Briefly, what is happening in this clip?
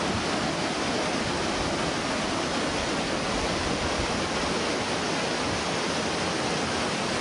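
Mountain waterfall and stream rushing and splashing over rocks in a steady, loud rush of water.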